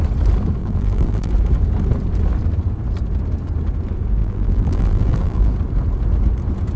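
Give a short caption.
Passenger van driving, heard from inside the cabin.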